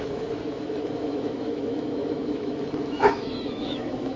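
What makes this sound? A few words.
dog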